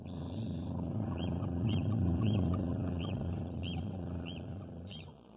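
A vehicle engine running with a steady drone that swells and then fades near the end. A short high chirp repeats evenly over it, about one and a half times a second.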